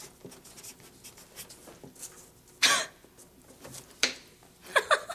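Pen writing quietly on paper. One short cough about two and a half seconds in, and a brief murmured voice near the end.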